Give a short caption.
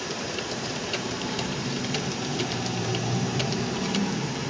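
N gauge model Class 58 locomotive running past with a rake of cement tank wagons.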